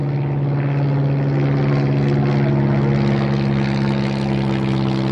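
Portable fire pump's engine running steadily at high revs, holding one constant pitch.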